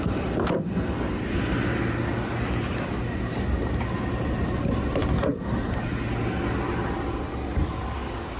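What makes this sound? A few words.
hood latch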